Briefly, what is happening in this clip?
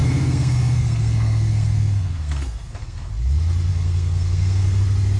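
GMC wrecker's engine revving hard under load as the truck backs up over rocks.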